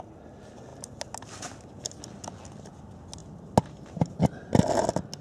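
Handling noise as a video camera is set down on a workshop floor: scattered light clicks and knocks, a sharp knock, and a louder clatter near the end.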